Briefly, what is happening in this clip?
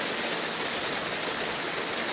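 Heavy rain falling steadily: a dense, even hiss of drops on surfaces, with now and then a single sharper drop hit standing out.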